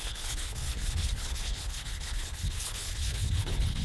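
800-grit sandpaper on a flexible foam pad rubbing across a plastic headlight lens, a faint continuous scratchy scrape as the hand strokes along the lens in one direction, sanding off the yellowed, misty surface.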